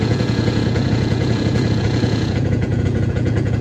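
A small vehicle engine running steadily at low revs.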